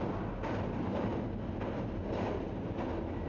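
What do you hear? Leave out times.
JR Kyushu 813 series electric train running, heard from inside the car: a steady rumble of wheels on rail with repeated clacks as it crosses a steel truss bridge.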